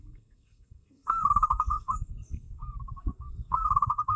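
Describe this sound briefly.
Zebra dove (perkutut) cooing: quick runs of short rolling coo notes.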